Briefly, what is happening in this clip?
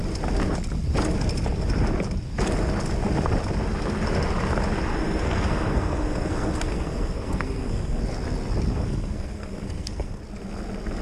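Mountain bike ridden fast along a dirt trail: wind rushing over the action-camera microphone and tyres rumbling on the ground, with a few sharp knocks and rattles from the bike over bumps.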